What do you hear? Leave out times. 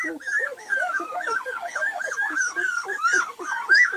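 A litter of two-week-old white golden retriever puppies crying together: many short, high calls overlapping without a break.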